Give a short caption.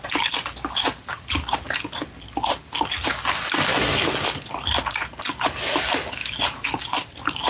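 A person chewing grilled food.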